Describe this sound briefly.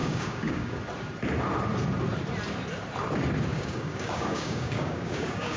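Bowling alley din: background chatter with several loud thuds and crashes of balls and pins on the lanes.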